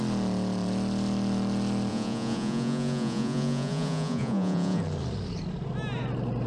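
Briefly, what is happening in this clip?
Turbocharged Chevrolet Silverado's engine revved up and held at high rpm through a burnout, its pitch wavering up and down.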